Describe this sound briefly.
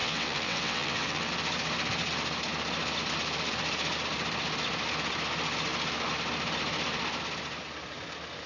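Heavy diesel machinery running close by with a loud hiss.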